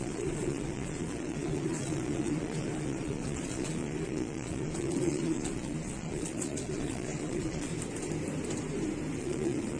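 Pigeons cooing in a loft, many birds at once, making a steady, unbroken sound that never pauses.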